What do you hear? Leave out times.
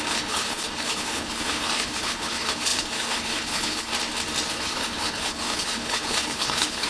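Stick-welding arc from a 4 mm basic-coated UONI-13/55 electrode run at full current, about 200 A: a steady, unbroken crackling hiss with a few sharper pops. The arc is burning smoothly and stably.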